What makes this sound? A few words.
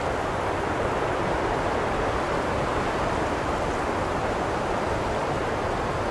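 wind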